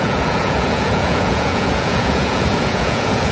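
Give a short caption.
Ocean surf breaking on a sandy beach: a steady, unbroken rush of waves with no single crash standing out.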